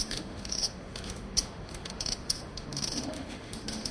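Poker chips clicking and clattering as players riffle and handle their stacks at the table, a run of short irregular clicks.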